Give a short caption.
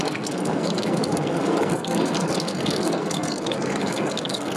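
A thin stream of water trickling down a rock face and splashing onto pebbles, a steady patter of small splashes.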